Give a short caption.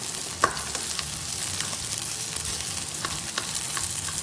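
Garlic and sliced onion sizzling in hot oil in a nonstick pan, a steady hiss, with scattered sharp clicks and scrapes of a plastic spoon stirring them.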